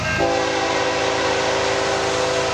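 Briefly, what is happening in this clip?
Canadian National diesel freight locomotives sounding their multi-chime air horns in several blasts, one dropping in pitch as the locomotive passes, over the rumble of engines and rolling cars.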